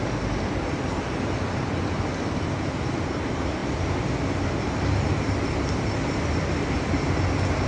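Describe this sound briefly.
Steady low rumble of distant city traffic.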